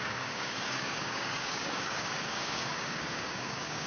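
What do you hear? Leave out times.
Steady, even hiss of outdoor background noise, with no distinct calls or knocks standing out.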